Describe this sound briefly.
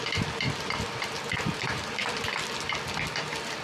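Fried rice sizzling in a stainless steel pan as it is stirred and scraped, with many short sharp clicks of the utensil against the pan over a steady frying hiss. Oyster sauce has just gone in and is being worked into the rice.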